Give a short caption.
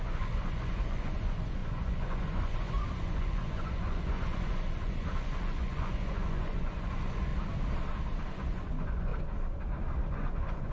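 An intercity coach's diesel engine and road noise, heard from inside the cab, running steadily as the bus drives.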